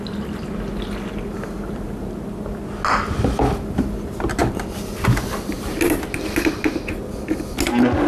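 Plastic lid of a Vitamix blender jar being fitted and pressed down onto the full container: a string of sharp plastic knocks and clicks starting about two and a half seconds in.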